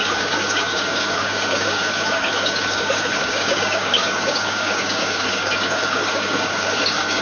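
Steady trickling and splashing of aquarium water circulated by the tank's filter, with small pops and a faint steady high whine.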